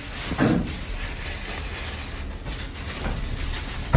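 Kitchen handling noises as raw pork is worked in a stainless steel bowl: a short knock about half a second in and a heavier dull thump near the end, over a steady low background hiss.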